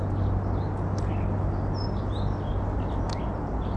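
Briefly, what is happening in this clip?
Garden ambience.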